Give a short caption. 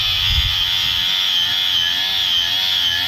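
Harbor Freight Earthquake XT 20V brushless 4½-inch cordless angle grinder running under load, grinding the face of a cast-iron brake rotor. Its high whine wavers as the pressure on the disc changes.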